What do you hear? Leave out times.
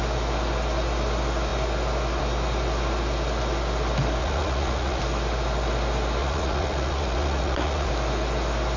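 Steady low hum and hiss of background noise.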